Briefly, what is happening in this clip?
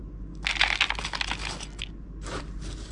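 Spoon scooping a fine pine bark and perlite potting mix into a clear plastic pot, making a run of dry, crunchy scrapes and rattles.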